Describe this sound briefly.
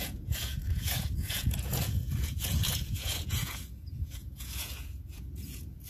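Hands and a pinpointer scraping and crunching through coarse sand and small pebbles in short, irregular bursts while searching for a small buried target, over a low steady rumble.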